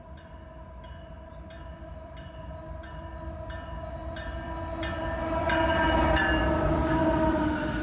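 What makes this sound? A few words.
freight train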